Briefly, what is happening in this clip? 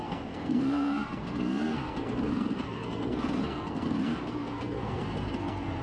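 Two-stroke enduro motorcycle ridden off-road, its engine revving up and falling back again and again as the throttle opens and closes.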